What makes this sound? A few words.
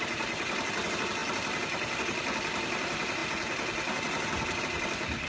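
embroidery machine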